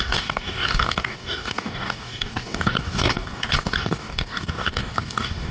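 Irregular sharp clicks and taps, several a second, over a faint hiss, the loudest about two and a half seconds in: handling noise from something being worked close to the microphone.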